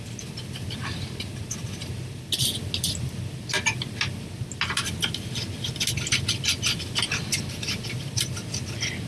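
Paintbrush blotting paint into the inside of a metal sardine tin: faint, irregular light taps and scratches, coming more often from about two seconds in.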